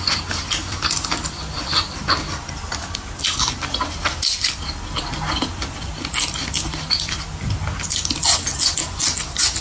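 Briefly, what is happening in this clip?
Close-up eating sounds: wooden chopsticks clicking against a ceramic bowl.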